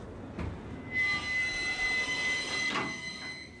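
Century-old TITAN rope-operated traction freight elevator giving a loud, weird, high-pitched squeal for about two and a half seconds, starting about a second in, with a knock shortly before it and a clunk near its end.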